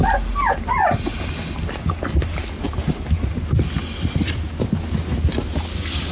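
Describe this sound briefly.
German Pinscher puppies whimpering and squealing.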